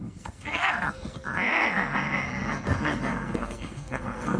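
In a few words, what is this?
cat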